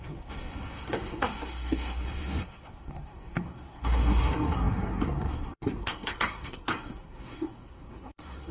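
Plastic clips and a plastic wheel-arch liner being worked loose by hand and with a pry tool: scattered clicks, a rough rubbing stretch about halfway through, then a quick run of sharp clicks.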